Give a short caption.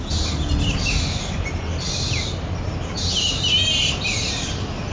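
A roosting colony of spectacled flying foxes calling.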